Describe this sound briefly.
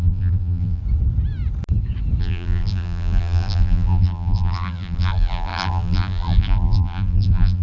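A wild animal calling in long series of short, repeated pitched calls over a heavy low rumble.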